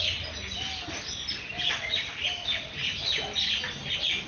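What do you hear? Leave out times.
Many small birds chirping and twittering at once, a dense run of short, high, overlapping calls throughout, with a few lower call notes now and then.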